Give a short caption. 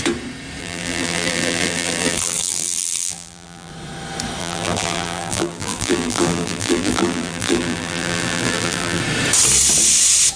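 CRT-50 rotary rubber parts trimming machine running its cycle.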